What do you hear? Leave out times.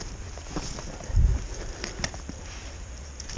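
Spinning reel being cranked while a largemouth bass is fought and landed.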